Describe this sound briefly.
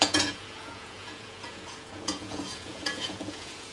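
Finely chopped onions frying in mustard oil in a kadhai, with a steady hiss as they are stirred and a spoon or spatula knocking against the pan several times.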